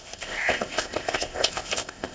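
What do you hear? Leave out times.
A plastic ladle stirring thick cream in a steel bowl: irregular clicks and scrapes as it knocks and drags against the bowl.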